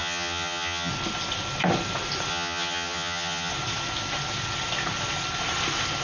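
Low steady hiss of floured pejerrey fillets frying in oil in a pan on a gas stove, with one sharp click about one and a half seconds in.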